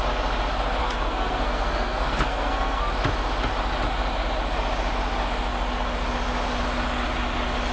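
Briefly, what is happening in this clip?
Semi-truck tractor's diesel engine idling steadily, heard from beside the cab.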